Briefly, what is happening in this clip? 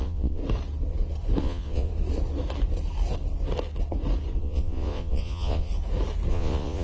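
Crushed ice coated in matcha powder being chewed close to a clip-on microphone: a dense, irregular run of crackling crunches over a steady low hum.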